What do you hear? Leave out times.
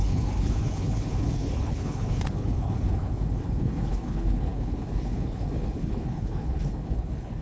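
A car driving slowly on a paving-stone road, heard from inside the cabin: a steady low rumble of engine and tyres.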